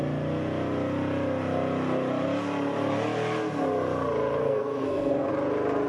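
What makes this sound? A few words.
car engine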